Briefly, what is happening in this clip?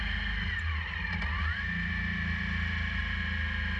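Motorcycle engine running steadily at road speed, recorded from a camera mounted on the bike, with road and wind noise.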